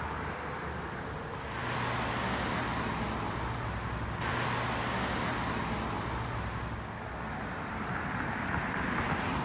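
Road traffic: the steady rumble and hiss of cars driving past, swelling and easing as they go by.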